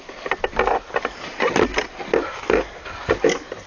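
Footsteps crunching and scuffing over debris on a littered floor, a string of irregular steps about two a second.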